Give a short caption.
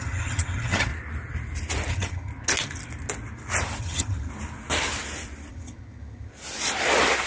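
Irregular rustling and scraping as a shiny nylon Benetton puffer jacket is poked, pushed and turned over on dry, gravelly dirt with a stick, in short crinkly swishes and sharp scuffs separated by pauses.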